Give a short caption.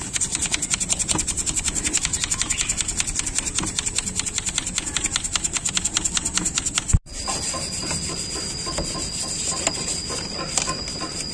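Toothbrush bristles scrubbing oily, degreaser-softened crust off a motorcycle engine's carburettor and crankcase in rapid back-and-forth strokes.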